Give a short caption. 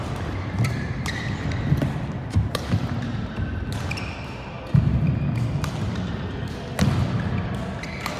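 Badminton rally.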